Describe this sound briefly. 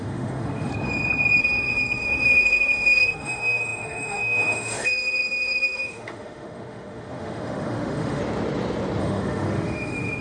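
Road traffic going by close at hand: engines and tyres in a steady rumble.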